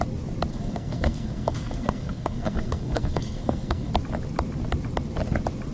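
Stylus pen tapping and ticking on a tablet screen during handwriting: many short, irregular clicks, several a second, over a low background rumble.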